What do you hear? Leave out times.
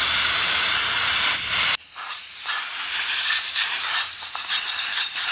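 Aerosol spray can hissing as it cleans the plastic oil filter housing cap.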